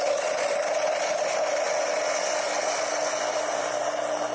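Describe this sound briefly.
Gaggia Classic espresso machine's steam wand letting out a steady, loud rush of steam and hot water into a steel milk pitcher, with the pump running. The pump is forcing cooler water into the boiler and out through the wand, bringing the boiler down from steaming to brew temperature.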